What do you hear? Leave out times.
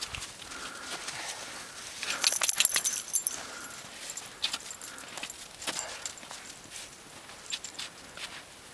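Boots and crutch tips crunching and scraping on firm, packed snow on a steep climb.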